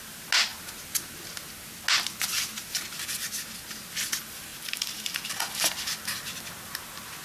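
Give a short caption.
Hands handling a slim bifold wallet with a metal money clip: fingers rubbing and scraping over its textured surface and cards sliding in its pockets.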